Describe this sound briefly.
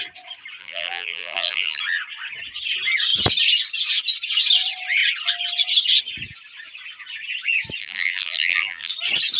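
A large flock of caged budgerigars chattering and chirping continuously.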